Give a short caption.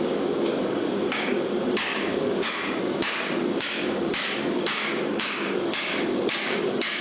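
Steady roar of the forge throughout.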